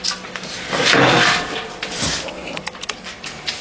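Adhesive tape and a paper template being handled as the template is taped onto a stainless steel brew kettle: a short rasp of tape about a second in, then rustling and a few light clicks near the end.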